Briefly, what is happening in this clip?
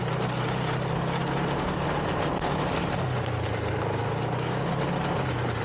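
Snowmobile engine running steadily under way.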